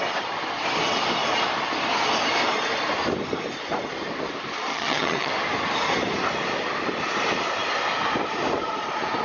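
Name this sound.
freight train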